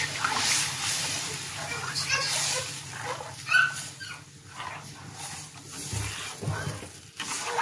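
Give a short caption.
Metal ladle stirring thin kadhi batter of yogurt and gram flour in a metal kadai: irregular scrapes and clinks of the ladle against the pan with the liquid sloshing, over a steady low hum.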